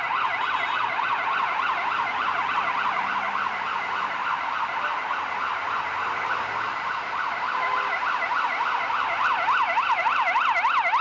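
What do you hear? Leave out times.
Emergency vehicle sirens in fast yelp mode.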